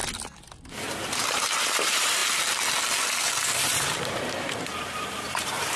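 Car tyre rolling over a plastic bag of popcorn and crushing it, a long loud crackling crunch of plastic and popcorn, easing off near the end with a few sharp snaps.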